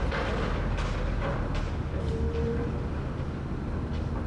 berlin: ziegrastraße - A100 - bauabschnitt 16 / federal motorway 100 - construction section 16: treatment company to manage secondary raw materials
excavator with clamshell attachment sorting scrap
the motorway will pass the east side of this territory
the federal motorway 100 connects now the districts berlin mitte, charlottenburg-wilmersdorf, tempelhof-schöneberg and neukölln. the new section 16 shall link interchange neukölln with treptow and later with friedrichshain (section 17). the widening began in 2013 (originally planned for 2011) and shall be finished in 2017.
january 2014